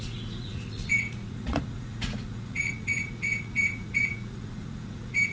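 Microwave oven keypad beeping as its buttons are pressed to set a timer: seven short, high beeps, one about a second in, a quick run of five in the middle, and one more near the end. A couple of light clicks come before the run.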